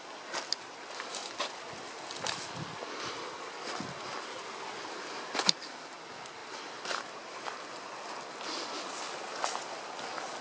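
Footsteps of people walking down a dirt and rock trail: irregular scuffs and crunches, with one sharper click a little past halfway, over a steady background hiss.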